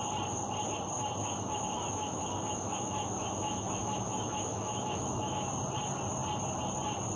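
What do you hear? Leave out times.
A dense, continuous chorus of frogs calling at night, many voices overlapping into a steady din, with a fast pulsing trill and a steady high-pitched whine on top.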